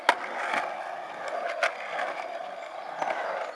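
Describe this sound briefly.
Skateboard rolling and carving around a concrete bowl.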